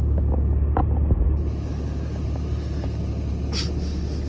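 Jeep Cherokee engine idling, a steady low rumble, with a short click about a second in.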